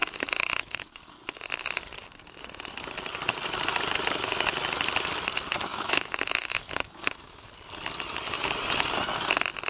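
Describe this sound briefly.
Rokenbok toy monorail car running along its plastic track, its small motor and gears whirring with a fast, dense rattle, heard close up from on board. The noise dips briefly several times.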